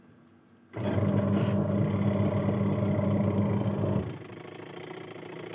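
Sanyo twin-tub washing machine's wash motor switched on by the timer about half a second in, turning the pulsator through its newly replaced gearbox with a loud, steady hum. About three seconds later the motor cuts out and a quieter whir remains.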